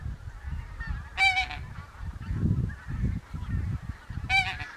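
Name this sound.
goose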